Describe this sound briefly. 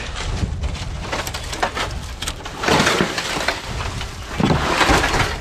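Dry dead grass and vines crackling and snapping as a weathered wooden board is pried up from the tangle and flipped over, with a few louder snaps and scrapes along the way.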